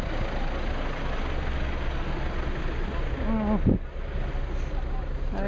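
Steady rumble of an off-road vehicle's engine running, mixed with wind noise on the microphone.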